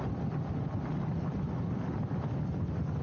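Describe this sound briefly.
Steady rush of wind over the microphone mixed with the rumble of street luge wheels rolling on asphalt at speed, with a few faint ticks.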